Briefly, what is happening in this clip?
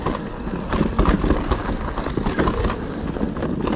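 Cube Stereo Hybrid 140 electric mountain bike ridden fast over a rough dirt and stony trail: a continuous clatter of tyres on loose stones and ground, with frequent irregular knocks and rattles from the bike.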